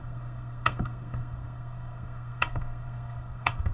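Computer mouse clicks, faint and sharp: two quick pairs and then a single click, over a low steady background hum.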